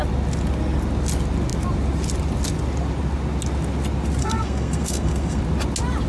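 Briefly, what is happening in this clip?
Steady low drone of an airliner cabin in flight, with scattered light clicks of a 3x3 Rubik's cube being turned.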